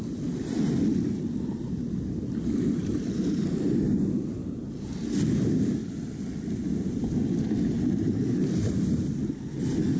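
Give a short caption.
Sea surf breaking and washing up a pebble shore, with wind rumbling on the microphone.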